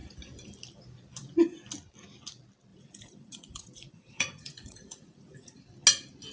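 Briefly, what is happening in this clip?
Metal forks scraping and clinking against china plates as two people eat baked macaroni, with scattered sharp clinks.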